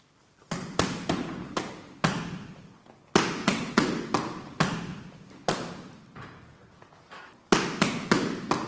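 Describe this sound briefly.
Punches landing on a heavy punching bag in quick combinations of three to five blows with short pauses between, each run echoing in a large room.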